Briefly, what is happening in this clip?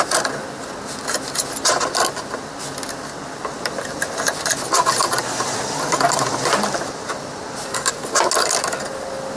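Scattered light taps and clicks of a pencil and steel ruler being handled against a wooden workpiece while cut lines are marked.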